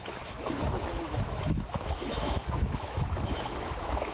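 Wind buffeting the microphone: a loud, uneven low rumble, with faint voices in the background.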